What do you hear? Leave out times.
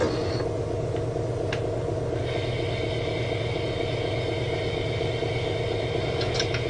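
Model diesel locomotive running along a model railway layout with a goods train, giving a steady motor hum and wheel noise.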